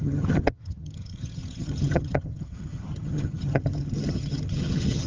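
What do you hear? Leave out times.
Wind rumbling on the microphone, with scattered sharp clicks and rustles from a fly rod, reel and line being handled while a hooked carp is played.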